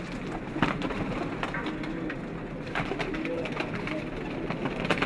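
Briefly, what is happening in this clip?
Domestic pigeons cooing.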